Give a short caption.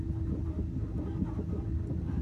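Cabin rumble of an Xplorer diesel railcar running along the line.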